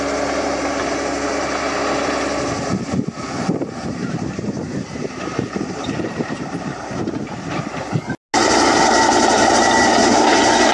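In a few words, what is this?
engine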